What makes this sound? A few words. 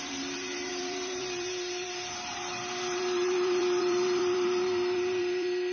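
CNC router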